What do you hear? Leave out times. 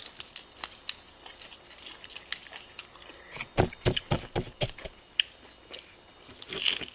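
A person eating close to the microphone.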